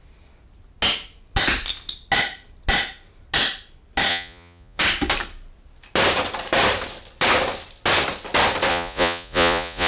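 Hammer blows on a stripped-down LCD monitor's backlight panel and metal frame: about a second in, a string of sharp strikes begins, some with a brief metallic ring. They turn into a steady run of crunching hits about two a second through the second half.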